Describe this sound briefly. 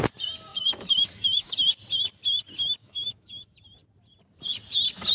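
Chicks and ducklings in a cage peeping rapidly and incessantly, with a few sharp knocks against the wooden cage.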